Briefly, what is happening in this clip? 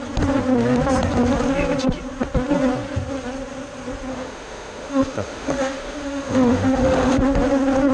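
Honeybees from an angry, defensive colony buzzing in a steady hum around an open hive. Frequent sharp knocks and clicks come from the hive's upper box and wooden frames being handled.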